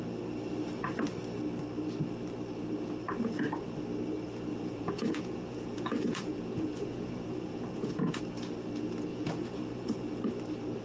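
Large kitchen knife slicing a brick of cheese on a cutting board: faint, irregular knocks and clicks as the blade meets the board, one every second or so, over quiet room tone.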